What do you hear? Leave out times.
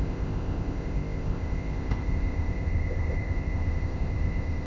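Steady cabin noise inside an Airbus A321 on its approach.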